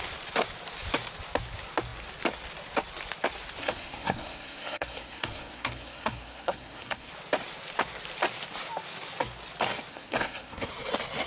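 A hand digging tool striking dry, stony soil about twice a second, loosening clods and loose earth. The strikes stop near the end, giving way to softer scraping and rustling of soil.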